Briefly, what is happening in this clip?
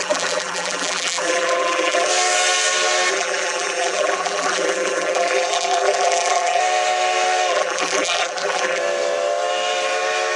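Durango & Silverton narrow-gauge steam train rolling across a steel truss bridge over a rushing river, with a rushing, clattering noise.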